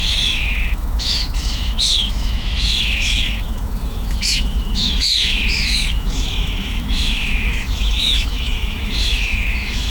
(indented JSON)
{
  "title": "Tempelhofer Feld, Berlin - young starlings (Sturnus vulgaris)",
  "date": "2019-06-29 14:45:00",
  "description": "a bunch of young starlings (Sturnus vulgaris) tweeting and chatting in a bush, occasionaly fed by their parents\n(Sony PCM D50, Primo EM172)",
  "latitude": "52.48",
  "longitude": "13.40",
  "altitude": "49",
  "timezone": "Europe/Berlin"
}